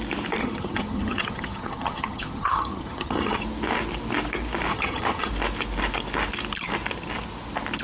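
Mouth sounds of eating: chewing and crunching a bite of pickled cucumber, with sharp wet crunches scattered through, the loudest about two and a half seconds in.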